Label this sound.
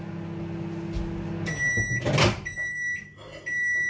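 microwave oven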